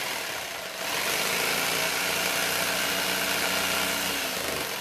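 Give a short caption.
Electric jigsaw running continuously as its blade cuts through a clear acrylic sheet. The motor sound is steady and loud.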